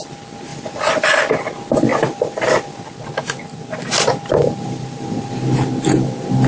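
Handling noise from placing a plastic 18650 battery holder into an MDF speaker box: clicks, knocks and the rustle of wires, with the sharpest knock about four seconds in. A low steady hum comes in near the end.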